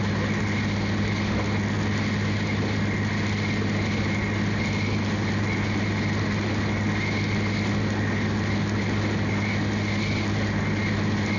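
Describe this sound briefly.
Car driving on a wet road, heard from inside the cabin: a steady low hum of engine and tyres with an even hiss over it.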